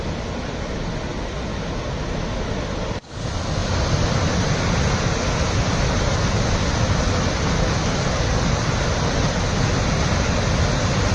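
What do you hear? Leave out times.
Floodwater from a brim-full irrigation tank pouring over its surplus weir: a steady rush of falling water.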